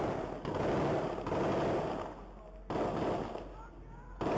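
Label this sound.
gunfire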